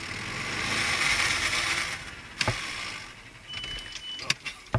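Golf cart riding over the course: a rushing hiss that swells and then fades over the first couple of seconds, with a few sharp knocks and rattles from the cart and a short, steady high whine about four seconds in.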